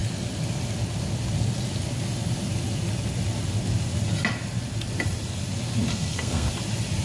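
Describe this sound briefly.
Pork belly and other meats sizzling steadily on a tabletop Korean BBQ grill, over a steady low hum. A few sharp clicks of metal tongs and scissors handling the meat come through.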